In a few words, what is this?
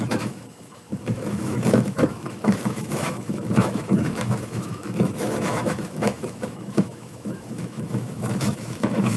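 mesh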